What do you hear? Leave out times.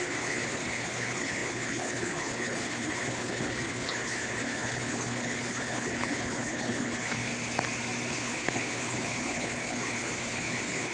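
Steady running of aquarium pumps and water in a room of goldfish tanks: a constant low hum under a hiss of moving, bubbling water, with a few faint clicks.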